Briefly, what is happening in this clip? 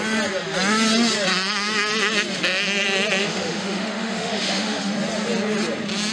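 Several 85cc two-stroke dirt bikes racing, their engines revving up and down constantly as the riders work the throttle through the corners and straights.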